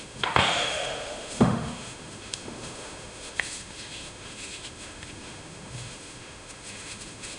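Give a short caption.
Canvas watch straps being picked up and handled, their steel buckles clicking and knocking against each other and the table, with soft fabric rustle.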